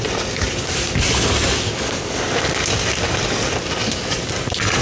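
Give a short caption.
Crumbled teal-dyed gym chalk crushed and squeezed in bare hands: a steady gritty crunching and sifting of grains.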